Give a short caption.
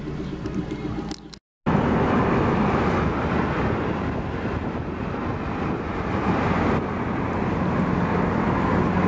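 Car interior noise.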